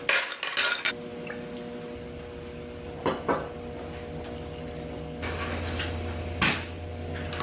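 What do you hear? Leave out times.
Kitchen clatter of making iced coffee: the plastic cup and body of a small handheld espresso maker knocking and being set down on a stone counter.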